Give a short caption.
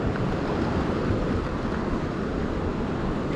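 Sea surf washing onto the beach, with wind buffeting the microphone.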